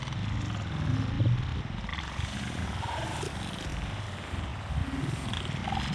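Pond water lapping and splashing at the bank over a steady low rumble, with a short low thump near the end.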